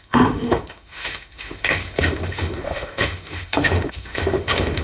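A ladle stirring and scraping dried anchovies around an earthenware clay pot. There are irregular scrapes and rustles, the loudest about a third of a second in.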